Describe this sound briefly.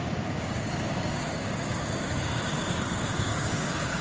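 Steady rush of fast-flowing, choppy river water, an even noise that holds at one level.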